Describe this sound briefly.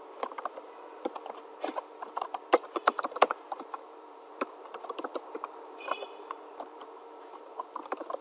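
Typing on a computer keyboard: quick, irregular key clicks with a few short pauses, over a faint steady hum.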